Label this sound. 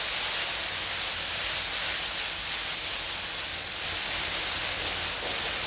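static noise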